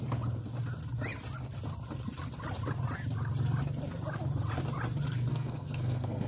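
A flock of Muscovy ducks and chickens feeding from a concrete trough: many quick clicks of bills pecking at the feed, with short calls from the birds, over a steady low rumble.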